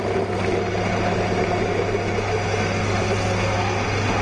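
Electric pump motor of an automatic liquid filling machine running with a steady hum while it pumps lubricant oil through its pipes into a can.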